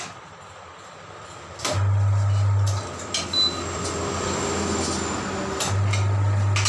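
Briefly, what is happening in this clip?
Tyre changer's electric turntable motor running with a loud, steady low hum in two runs.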